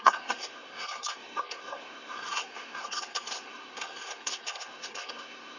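A stir stick scraping and clicking against a small plastic cup while mixing tinted epoxy resin: a quiet run of quick, irregular ticks and scrapes.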